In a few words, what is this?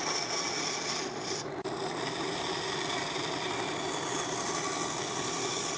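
bandsaw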